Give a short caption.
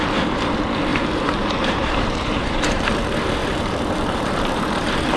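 Bicycle rolling along a dirt trail.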